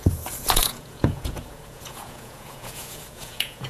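A few sharp knocks about a second in, the loudest in the middle, then a few faint clicks, as a plastic drinking tumbler is handled and set down on the table.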